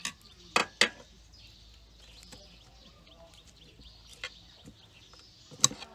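Utensils clinking on ceramic dishes: a spoon set down by a bowl, then chopsticks picking food from a plate. It comes as a few separate sharp clicks with quiet between them, the sharpest near the end.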